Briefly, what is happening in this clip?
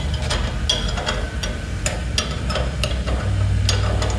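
Hand tools working on steel suspension hardware: a ratchet wrench clicking as bolts are run down, with scattered clinks and knocks of metal parts being handled, over a low steady hum.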